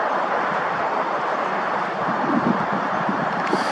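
Steady outdoor background noise: an even hiss with no distinct calls, knocks or other events.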